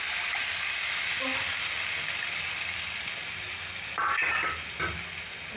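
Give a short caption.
Mustard seeds sizzling in hot coconut oil in a pan, a dense steady sizzle that slowly fades.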